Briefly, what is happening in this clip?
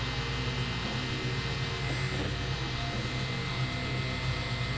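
Tattoo machine running with a steady buzz as the needle works line work into the skin of a forearm.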